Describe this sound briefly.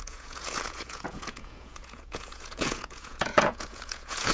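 Plastic packaging bags crinkling and rustling as items are handled and unwrapped.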